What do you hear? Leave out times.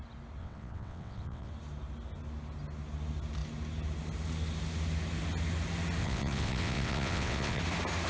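A two-car diesel multiple unit approaching and passing close by: the low drone of its diesel engines grows steadily louder, joined by rushing wheel-and-rail noise and a few clicks from the wheels on the track as it goes past.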